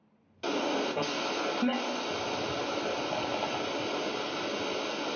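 Spirit box sweeping through radio frequencies: loud radio static that switches on abruptly under half a second in, with a couple of brief breaks in the hiss as it jumps between stations.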